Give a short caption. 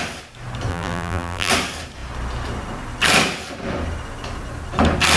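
Bolts being taken out of a 42RLE transmission valve body one after another.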